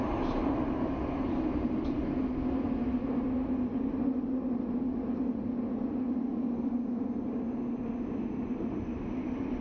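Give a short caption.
Kobe Municipal Subway 6000-series train running through a tunnel, heard from inside the car: a steady rolling rumble of wheels on rail.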